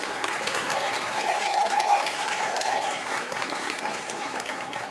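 Audience applauding, the clapping slowly dying down, with one long high call held over it for a couple of seconds about a second in.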